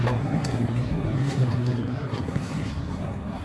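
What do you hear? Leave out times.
Heavy truck's engine running, heard from inside the cab while driving, with steady road noise.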